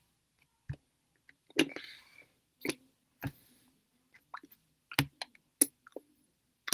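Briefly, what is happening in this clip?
Irregular soft clicks, taps and smacks from hands moving and touching each other while signing.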